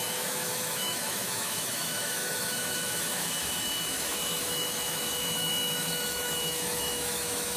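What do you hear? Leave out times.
Homemade robot vacuum cleaner running, its three-phase brushless suction fan motor giving a steady rushing whine with a few faint steady tones.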